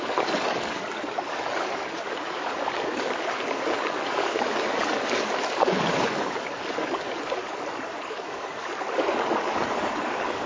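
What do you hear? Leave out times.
River water rushing steadily over shallow rapids and riffles, a continuous even rush.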